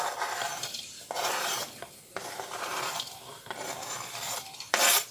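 A kitchen knife's blade scraping sliced green chilies across a plastic cutting board into a bowl: four scrapes of about a second each, then a shorter, sharper scrape about four and a half seconds in.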